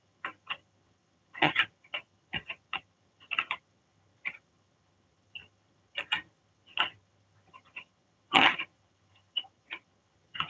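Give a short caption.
Computer keyboard typing: irregular, sharp key clicks, some single and some in quick runs, with quiet gaps between.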